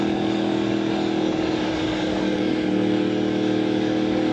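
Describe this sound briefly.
A 2015 Yamaha R1M's crossplane-crank inline-four with an Akrapovic exhaust, running continuously.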